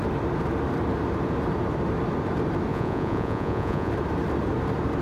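Steady cabin noise of an Airbus A320 airliner in flight: an even low rumble of engines and rushing air, with a faint steady hum.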